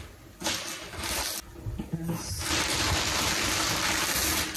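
Plastic carrier bags rustling and crinkling as groceries are handled, in scattered bursts at first, then a denser, steadier rustle through the second half.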